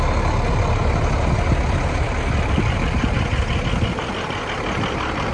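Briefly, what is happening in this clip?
International DT466E inline-six diesel engine idling steadily.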